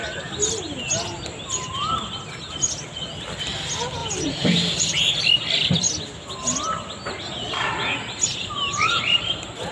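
Several birds singing and chirping, one repeating the same short rising-and-falling phrase three times.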